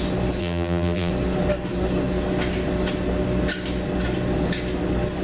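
Steady mechanical hum, one pitched drone over a low rumble, with light clicks and taps scattered irregularly through it.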